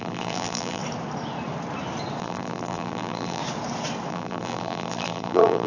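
A Peruvian Inca Orchid dog gives two short, high yips in quick succession about five and a half seconds in, the loudest sound here over faint rustling ticks.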